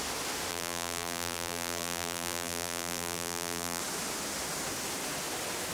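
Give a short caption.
St Nectan's Glen waterfall pouring into its plunge pool, heard from right at its base: a loud, steady rush of falling water.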